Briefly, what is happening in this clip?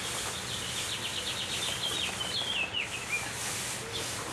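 Birds chirping in three runs of rapid high notes that fall in pitch, over the soft rub of a damp cloth wiping a sanded wooden tabletop.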